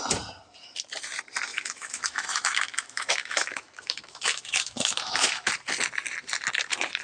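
Plastic packaging crinkling and tearing as it is opened by hand: a dense, irregular run of small crackles.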